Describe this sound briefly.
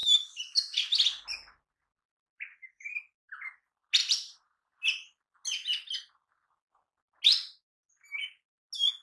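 Lesser green leafbird (cucak ijo mini) singing vigorously in separate bursts of rapid, varied chirps and whistles, with short pauses between them.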